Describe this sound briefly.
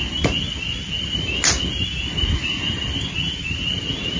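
Wood fire crackling in a metal fire pit.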